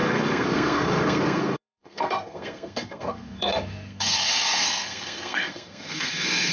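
Steady street-stall background din, then after a short break, a stainless steel plate knocking and clinking on a granite countertop in several separate strikes. A brief loud hiss comes about four and a half seconds in.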